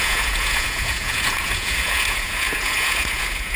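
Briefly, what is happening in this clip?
Water rushing and splashing along an Epic V10 Sport surfski's hull and paddle blades as it runs downwind through choppy swell, with wind rumbling on the microphone.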